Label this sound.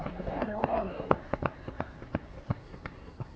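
footsteps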